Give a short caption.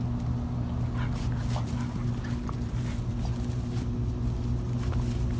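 Puppies whimpering and yipping faintly now and then over a steady low hum.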